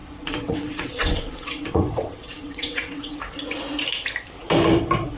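Water poured from a small metal cup into an aluminium pot of mackerel pieces, splashing in several uneven pours, the loudest about four and a half seconds in.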